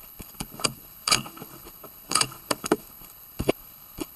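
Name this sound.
air rifle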